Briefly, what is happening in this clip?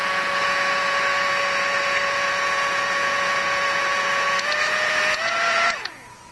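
The small drone-type motor of a USB rechargeable handheld bladeless fan running fast inside its housing: a steady high whine over a loud rush of air.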